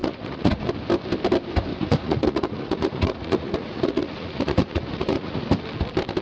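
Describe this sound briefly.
Fireworks display: aerial shells bursting in a rapid, unbroken string of bangs over continuous crackling.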